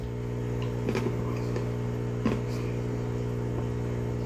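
Steady low electrical hum in a quiet room, with two faint short mouth sounds of chewing a small piece of chocolate, about one and two and a half seconds in.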